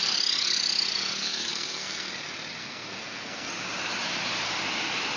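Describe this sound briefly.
Road traffic with trucks passing close by on a highway: engines running and tyre noise throughout.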